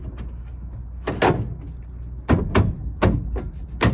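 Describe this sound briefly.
Repeated heavy thuds of feet kicking and shoving against the inside of the locked, stuck steel tailgate of a 1957 Plymouth Sport Suburban station wagon, coming in irregular groups of blows.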